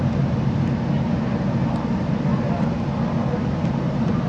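Downtown Line metro train running at a steady speed through a tunnel, heard from inside the front car: an even, low running rumble.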